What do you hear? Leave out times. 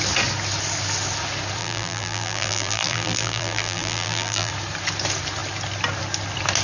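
Battered banana fritters deep-frying in hot oil, a steady sizzle, with sharp clicks of metal tongs and a wire strainer knocking against the pan.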